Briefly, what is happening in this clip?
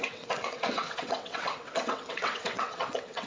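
Basset hounds lapping water from a glass bowl.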